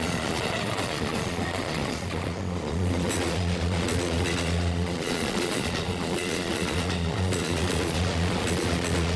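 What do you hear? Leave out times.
Series 87 Twilight Express Mizukaze diesel-electric train passing close by: a steady low drone from its diesel engines, with wheels clicking over the rail joints.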